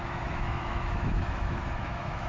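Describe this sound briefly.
Thai Rung Ruang (TRM) sugarcane harvester running steadily as it works the cane rows.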